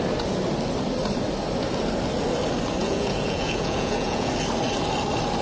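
16mm-scale live-steam model locomotive running past with its train, a steady hiss of steam over the rumble of a busy exhibition hall.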